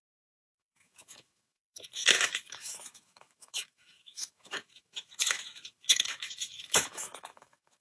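Pages of a paper album booklet being turned and handled: quiet paper rustles and crinkles in a run of short bursts with a few sharp ticks, starting about one and a half seconds in.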